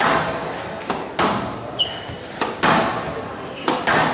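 Squash rally: about eight sharp cracks of racket striking ball and ball hitting the walls, coming every half second to a second, echoing in the hall, with a brief squeak of court shoes on the floor about two seconds in.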